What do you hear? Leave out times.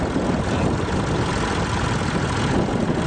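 Vintage tractor engines running steadily while ploughing, a low, even drone.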